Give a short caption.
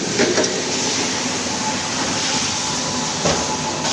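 Metalworking shop noise: machinery running with a steady hiss, broken by occasional sharp metallic clanks from a power press punching aluminium scaffolding-plank profiles.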